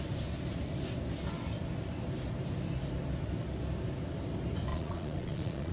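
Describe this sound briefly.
Shredded potatoes sizzling in a carbon-steel wok over a commercial wok burner's steady rush, as the wok is tossed and stirred, with a few short clinks of the metal ladle against the wok.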